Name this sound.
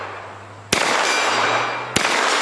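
carbine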